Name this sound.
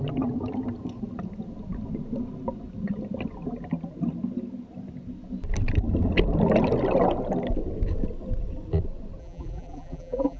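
scuba bubbles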